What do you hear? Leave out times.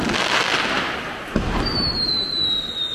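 Aerial fireworks display.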